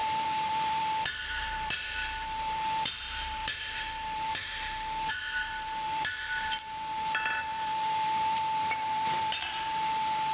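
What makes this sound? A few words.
hammer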